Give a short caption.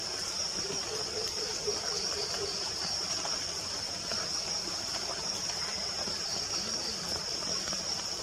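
A steady, high-pitched chorus of insects trilling without a break, its sound finely pulsing.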